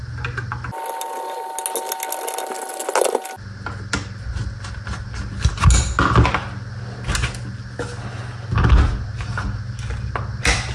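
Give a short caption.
Scattered sharp clicks and knocks of a Baikal double-barrelled shotgun's wooden stock and metal action being handled and worked with a screwdriver on a rubber bench mat.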